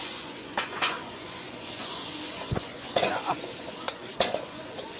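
Bean sprouts sizzling in a hot wok while a metal ladle stirs them, with several sharp clinks and scrapes of the ladle against the wok. The sizzle is loudest right at the start.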